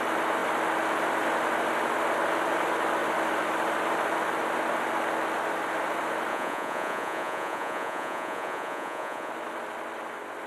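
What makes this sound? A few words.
tractor engine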